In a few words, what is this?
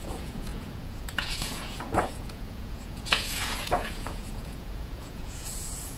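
book pages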